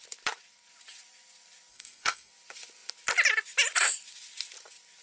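Hand tools and a small shrink-wrapped rechargeable battery pack handled on a workbench: three sharp clicks of tools being picked up and set down, and two short squeaky scrapes of plastic just after the middle.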